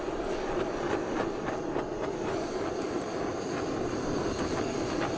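Handheld butane torch burning with a steady roaring hiss, aimed at cheese-topped bread, with light crackling through it.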